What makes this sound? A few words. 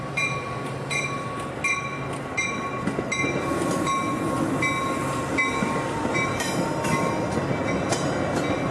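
train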